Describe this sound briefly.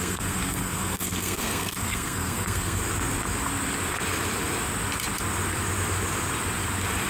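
Steady high-pitched insect buzzing over a low steady hum, with scattered faint clicks.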